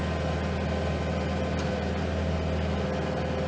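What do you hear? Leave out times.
2014 Bobcat S750 skid steer's 3.4-litre four-cylinder diesel engine running steadily as the loader is driven and its bucket is raised.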